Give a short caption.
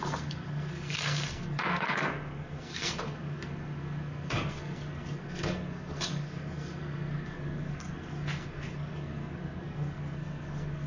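A knife and pieces of elk meat being handled on a cutting board: scattered short knocks and clicks as the knife cuts and is set down and the meat is moved. Under them runs a steady low hum.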